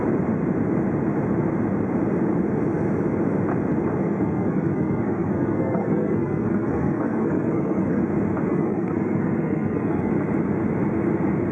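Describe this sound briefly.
Cabin noise of a Ryanair Boeing 737-800 on final approach: the steady roar of the engines and airflow heard from a seat over the wing.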